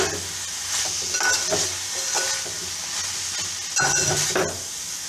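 A spoon stirring a thick mix of vegetables and grated coconut in a metal pot, with soft scraping and irregular clinks against the pot. A busier run of scrapes and knocks comes just before four seconds in.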